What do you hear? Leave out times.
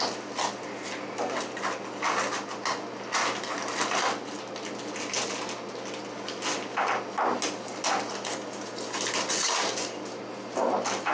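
Tools and small hardware being picked up, rummaged through and set down on a wooden table.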